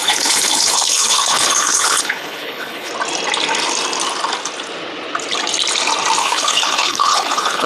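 An orange drink being poured from a plastic jug into tall glasses over ice cubes: a steady splashing pour in three stretches, the first the loudest. It cuts off suddenly near the end.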